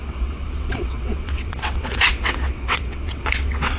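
A few short, irregular footsteps on a path, the two loudest about two and three and a half seconds in, over a faint steady high-pitched hiss.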